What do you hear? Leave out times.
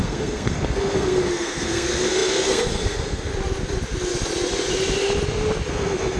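Electric go-kart motor whining as it runs. The pitch rises as the kart accelerates and dips as it slows through the corners, over a heavy rumble of chassis and floor vibration.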